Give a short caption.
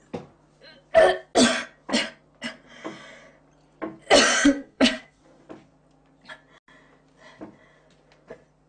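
A person coughing in repeated harsh fits of two or three coughs at a time, with quieter breathing between the fits.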